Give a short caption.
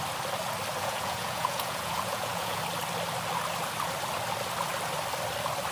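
Shallow creek water running steadily over rocks and through a gold sluice box, with a few light knocks.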